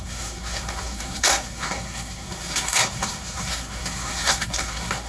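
Light clicks and taps of a small package's contents being handled and checked, two of them sharper, about a second and a half and two and a half seconds in, over a steady low hum.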